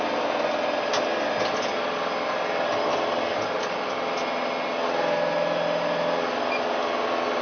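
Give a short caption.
MZ775 tractor's engine and drivetrain running steadily, heard from inside the cab.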